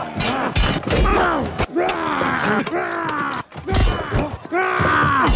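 A rapid string of short human grunts and groans from different actors, spliced back to back with abrupt cuts, roughly two a second. Some come with a dull thud or blow under them.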